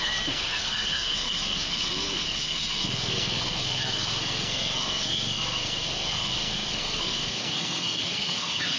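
Insects droning steadily at one high pitch, with scattered short bird chirps.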